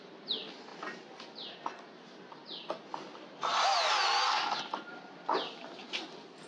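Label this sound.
cordless drill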